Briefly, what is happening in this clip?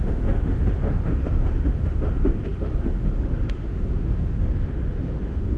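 Steady low rumble of a London Underground station.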